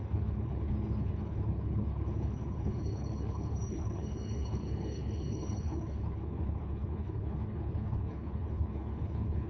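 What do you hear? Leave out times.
The Cummins ISL9 straight-six diesel of a 2012 NABI 40-SFW transit bus running steadily as a low drone.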